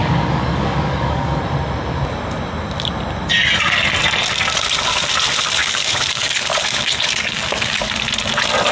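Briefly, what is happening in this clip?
Oil poured into a hot carbon steel frying pan on a butane camp stove.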